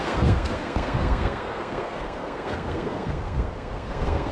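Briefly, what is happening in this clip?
Kayak paddle strokes dripping and splashing in calm water.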